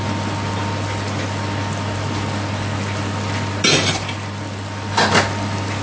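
Chopped onion and green pepper frying gently in ghee in a metal pan, over a steady low hum. About three and a half seconds in, and again just over a second later, steel pots and lids clatter on the stovetop.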